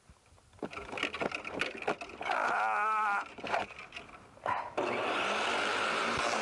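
Garden wood shredder chewing on a thick branch forced into its chute: cracking and knocking, a wavering labouring pitch around the middle, then loud steady grinding from about four and a half seconds in.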